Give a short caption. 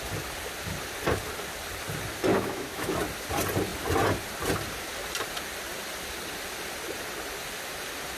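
Steady rush of running water from a spring.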